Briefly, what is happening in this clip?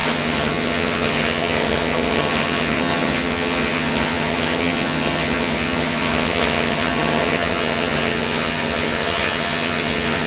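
Horizontal hydraulic cardboard baler and its feed conveyor running: a steady mechanical hum over a noisy rush.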